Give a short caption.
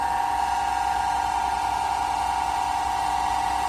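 Enshu F2 horizontal milling machine running with its spindle at top speed, 1760 rpm: a steady whine that holds constant. There is no extra noise from the spindle, a sign that it runs in good condition.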